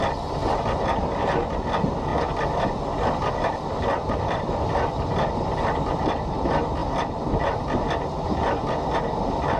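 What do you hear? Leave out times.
SECR H class 0-4-4 tank steam locomotive running along the line, heard from on the engine itself.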